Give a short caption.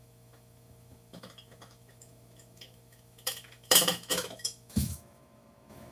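Eating utensils clinking and scraping against dishes and a pot in scattered clicks.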